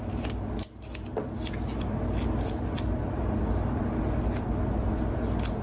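Scissors cutting masking tape near the start, then scattered light clicks and taps as small pieces of tape are handled and pressed onto a small plastic model part. A steady low motor hum runs underneath.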